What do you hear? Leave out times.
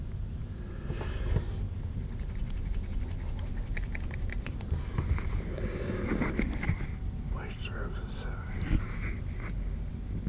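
Muffled talking in a small room over a steady low rumble, with scattered clicks and knocks; no drums are played.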